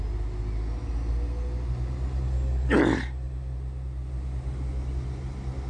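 Two NI Railways Class 4000 diesel multiple units pulling out of a station together, their diesel engines giving a steady low rumble. About two and a half seconds in comes a short, loud hiss-like burst.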